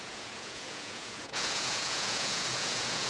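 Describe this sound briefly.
Rushing water at a watermill.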